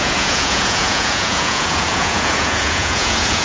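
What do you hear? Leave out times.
Road traffic passing on a rain-wet road: engines running and a steady hiss of tyres.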